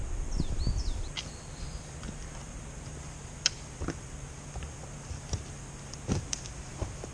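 Footsteps and trekking-pole taps on a rocky forest trail: scattered sharp clicks and scuffs, after a low rumble in the first second. A few short bird chirps about half a second to a second in.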